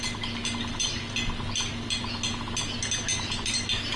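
A metal spoon stirring a drink in a small glass mug, clinking against the glass again and again in quick, uneven strokes.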